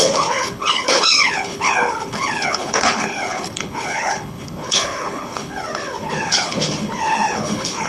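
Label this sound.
puppy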